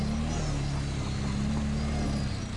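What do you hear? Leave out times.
ATV engine running under load on a dirt trail, its revs rising and falling over and over as the rider throttles on and off.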